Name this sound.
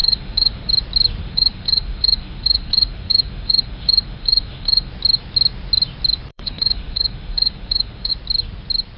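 cricket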